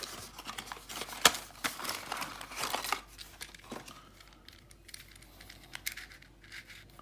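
Paper and cardboard packaging crinkling and rustling as a small puzzle cube is unwrapped from its box. After about three seconds it gives way to fainter, occasional clicks as the plastic puzzle is handled.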